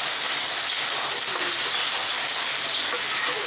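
Goat-brain masala sizzling in a nonstick pan: a steady hiss with soft swishes and light scrapes as a wooden spatula stirs it.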